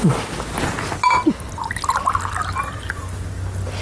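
A glass jug clinks against a ceramic mug, then tea is poured from the jug into the mug.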